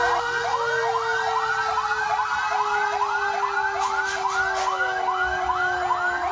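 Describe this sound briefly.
Several fire-truck sirens sounding together, heard from inside a fire truck's cab.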